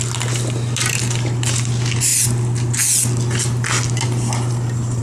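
Aerosol camo spray-paint can giving two short hisses, a little under a second apart, near the middle, with a few faint clicks around them.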